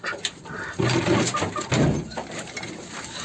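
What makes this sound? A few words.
duck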